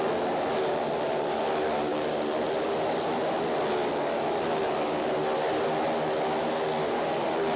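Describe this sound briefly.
Motorcycle engines held at steady high revs as the bikes circle the vertical wooden wall of a Well of Death, a loud, continuous, layered engine drone with no let-up.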